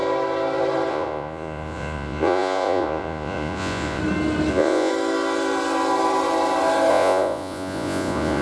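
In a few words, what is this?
freight train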